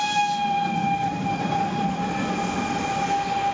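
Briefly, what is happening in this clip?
Steam locomotives passing close by, sounding their steam whistles in long held blasts, over the rumble and chuffing of the train, which grows louder as it nears.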